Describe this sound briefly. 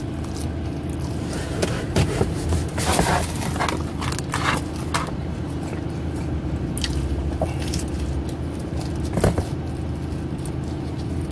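Someone eating a pizza crust: scattered chewing and scraping sounds over a steady low hum.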